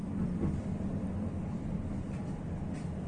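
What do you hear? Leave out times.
71-623-02 (KTM-23) tram running along the track, heard from inside the car.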